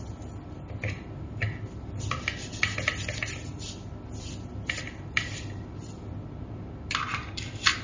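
A brush scrubbing the surface of a printed circuit board in a run of quick, scratchy strokes, cleaning the solder pads. Near the end there is a sharp click as tweezers set a small surface-mount part down on the board.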